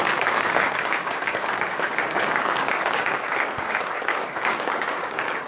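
Crowd applauding: many people clapping together in a dense, steady applause.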